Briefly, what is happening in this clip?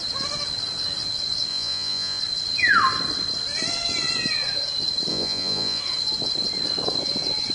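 Steady, high-pitched insect chorus buzzing without a break.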